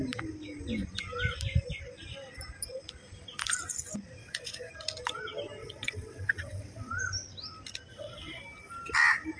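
Outdoor birdsong: small birds giving short rising chirps throughout, with crows cawing loudly twice near the end. There is a low drawn-out falling call at the very start.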